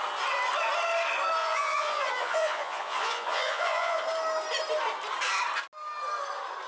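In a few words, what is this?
chicken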